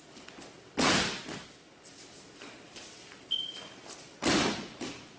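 Two heavy thuds of a judoka being thrown and landing on the mat in a breakfall, about three and a half seconds apart, each with a short echo.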